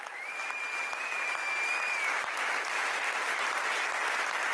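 Concert audience applauding, the clapping fading in from silence and growing louder. Someone whistles once, a high held whistle of about two seconds, near the start.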